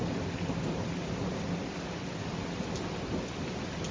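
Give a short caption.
Heavy rain falling steadily.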